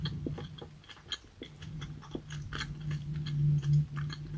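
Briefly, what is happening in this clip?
A person faintly chewing a sugar-coated orange cream chocolate truffle: many small, irregular mouth clicks and soft crunches, over a low steady hum.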